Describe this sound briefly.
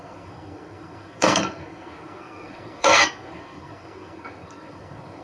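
Metal ladle knocking and scraping against a steel frying pan while stirring thick gravy.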